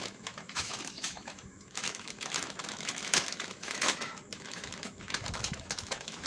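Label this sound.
plastic packet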